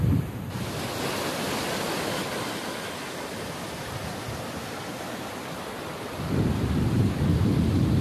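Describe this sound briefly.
Waterfall pouring over rock steps.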